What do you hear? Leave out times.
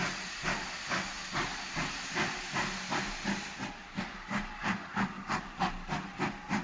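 Southern Region steam locomotives, an 'N' class 2-6-0 and a 'West Country' Pacific, starting a heavy express from a standing start up a steep 1 in 37 climb.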